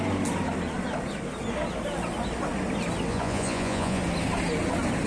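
A domestic hen and her young chicks clucking and peeping in short, scattered calls over steady background noise.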